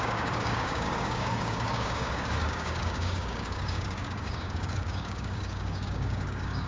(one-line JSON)
{"title": "Morning traffic, Guilderland, New York USA - Morning Traffic Noise", "date": "2012-07-18 08:36:00", "description": "Morning traffic noise along Western Avenue, captured from a parking lot at the intersection of Ardsley Road in Guilderland, New York. With some radio sounds in the background.", "latitude": "42.69", "longitude": "-73.86", "altitude": "86", "timezone": "America/New_York"}